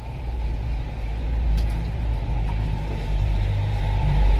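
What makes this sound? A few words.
rumble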